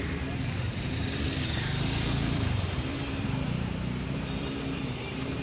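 A motor scooter engine running steadily while riding through floodwater on a street. A rush of spraying water swells from about a half to two and a half seconds in.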